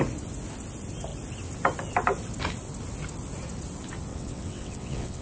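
A glass salt jar handled on a wooden cutting board: a sharp knock right at the start, then three light clicks close together about two seconds in and one more shortly after, over a low steady background.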